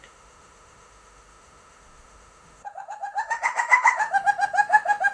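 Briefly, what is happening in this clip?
Civet in heat giving its mating call.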